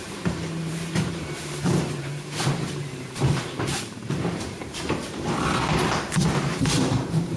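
An interior door being opened and handled: a series of sharp knocks and clicks a second or so apart, the loudest two near the end.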